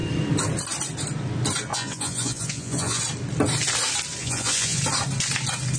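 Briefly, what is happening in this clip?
Small metal mason's trowel chipping and scraping at hardened cement mortar, a quick run of scrapes and knocks with loose bits of broken cement falling.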